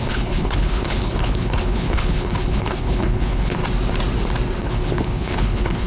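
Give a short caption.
Trading cards being handled and flipped through one by one, with faint, scattered clicks and slides of card against card over a steady low hum.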